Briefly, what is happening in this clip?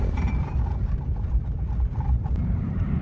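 Camper van driving.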